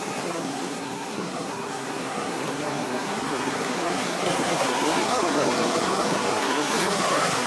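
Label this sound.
ocean waves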